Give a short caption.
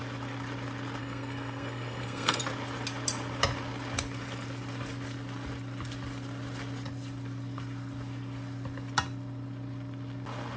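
Steady low electrical hum over kelp strips sizzling faintly in a frying pan.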